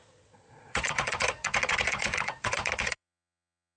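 Computer keyboard typing: a quick run of key clicks in three short bursts, starting about a second in and stopping just after three seconds.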